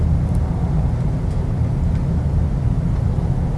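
A steady low rumble of background noise, with a few faint small clicks from hemostats working a thin steel cable through a crimp sleeve.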